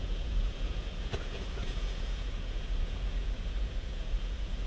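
Steady rush of wind and aircraft engine noise inside a jump plane's cabin with the exit door open, with a couple of small clicks about a second in and near the end.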